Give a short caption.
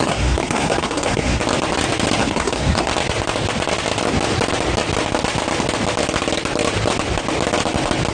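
Strings of firecrackers going off in a dense, unbroken crackle of rapid pops.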